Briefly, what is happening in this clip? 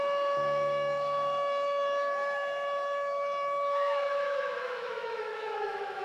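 A sustained siren-like wail held on one steady pitch.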